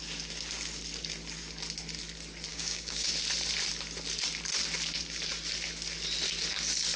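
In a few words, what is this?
plastic wrapping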